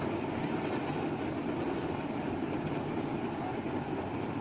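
Steady, loud din of a dense festival crowd.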